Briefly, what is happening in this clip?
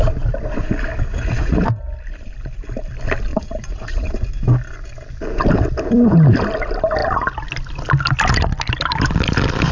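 Water sloshing and gurgling, with scattered knocks.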